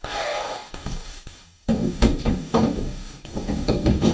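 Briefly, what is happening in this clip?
Metal wrench clanking and knocking against pipes and fittings under a bathroom sink, in irregular strikes.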